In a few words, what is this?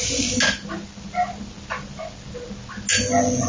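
model train motor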